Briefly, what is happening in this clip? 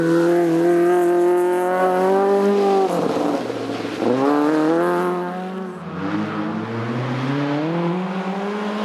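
Rally car engines being driven hard. The engine note climbs through the revs and drops sharply again and again as the cars change gear and lift off.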